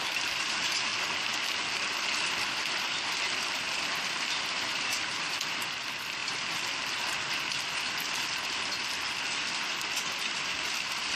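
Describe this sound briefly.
A hailstorm: hailstones falling hard and clattering on the ground, paving and railings in a dense, steady din, with many small sharp ticks of single stones standing out.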